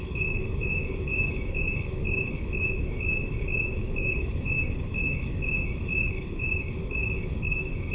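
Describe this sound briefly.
Cricket chirping, slowed to half speed.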